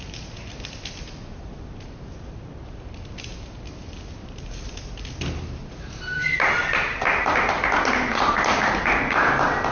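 Rubik's cube being turned fast in a speedsolve, faint quick clicks, then a soft knock as the solved cube is set down on the timer mat. About six and a half seconds in, loud applause and cheering breaks out, the loudest part.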